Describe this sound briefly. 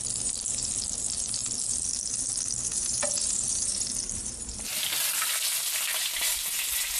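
Gram flour-coated green chilli rings sizzling in hot oil in a nonstick pan, stirred and scraped with a wooden spatula.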